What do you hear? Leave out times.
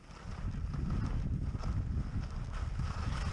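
Wind rushing over the camera's microphone as a skier gathers speed downhill, over the hiss and scrape of skis on snow.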